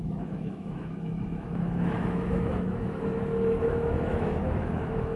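A motor vehicle's engine running steadily: a low hum with a higher tone above it that comes up strongest in the middle.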